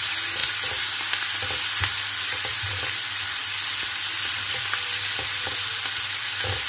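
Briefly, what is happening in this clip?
Steady sizzle of smoked duck and garlic chive flowers stir-frying in a nonstick frying pan, with a spatula scraping and knocking against the pan now and then.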